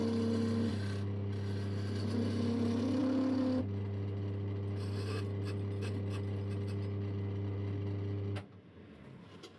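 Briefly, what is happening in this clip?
Wood lathe motor starting up and running with a steady hum while a turning tool cuts a wooden scythe-nib blank.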